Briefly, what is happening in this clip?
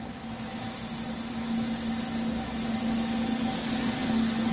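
JR Freight EF210 electric locomotive hauling a container freight train on approach, growing steadily louder as it nears.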